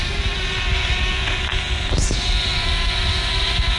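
Quadcopter drone's propellers humming steadily overhead, with wind rumbling on the microphone and a brief knock about two seconds in.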